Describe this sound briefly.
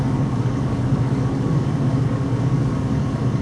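Car engine idling steadily: a low, even hum with a faint higher whine over it.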